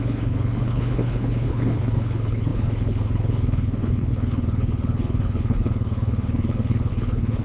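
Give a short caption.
Honda TRX-420 ATV's single-cylinder four-stroke engine running at a steady speed while riding a rough dirt trail, heard close up from the handlebars. It makes a loud, even hum.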